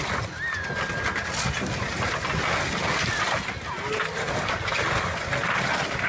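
Excavator demolishing a wood-framed building: a sudden crash, then continuous cracking, crunching and breaking of timber and siding as the wall caves in, with the machine's engine rumbling underneath.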